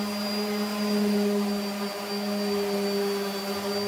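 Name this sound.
orbital sander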